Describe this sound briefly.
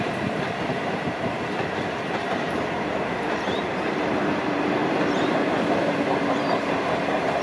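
Indian Pacific passenger train's stainless-steel carriages rolling steadily past on the track, a continuous rumble of wheels on rail.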